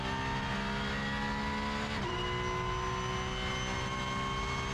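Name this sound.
race car engine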